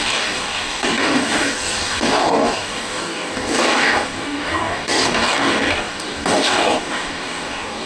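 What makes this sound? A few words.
stirring pan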